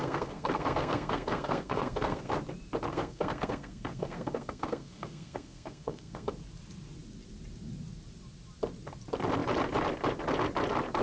MXHX+JM Montcel, France - Avalanche
Départ des pistes de ski de fond de Crolles sur le plateau du Revard, suspens près d'un toit, la neige glisse lentement, tombera, tombera pas? puis baouf!